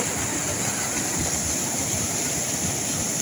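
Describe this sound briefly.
Floodwater from a river in spate pouring over a stone-and-lime dam spillway and churning in the pool below: a steady, unbroken rushing.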